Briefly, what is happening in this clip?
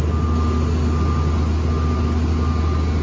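Steady cabin drone of a Bombardier CRJ-900 in flight: its rear-mounted turbofan engines and the rushing air give a deep rumble with a steady whine above it.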